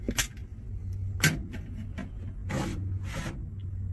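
Hot-swap drive caddies being worked in a metal server chassis: two sharp latch clicks, then two longer sliding scrapes as a caddy is drawn along its bay, over a steady low hum.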